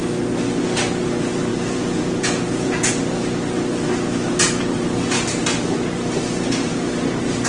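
Steady low hum with about eight brief rustles and clicks as a hardcover textbook is held and handled, the strongest about four and a half seconds in.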